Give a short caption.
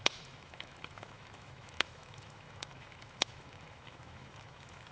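Wood campfire crackling.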